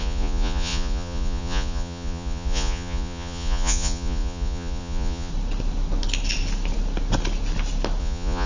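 Trading cards, a plastic card sleeve and foil packs being handled: scattered faint clicks and rustles, with one sharper click about three and a half seconds in.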